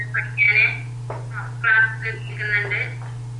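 A person's voice speaking in short broken phrases over a video call, thin and telephone-like, with a steady low hum underneath.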